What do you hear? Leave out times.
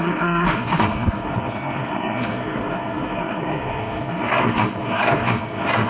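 Small hydraulic forging press running: a steady hum from its motor and pump.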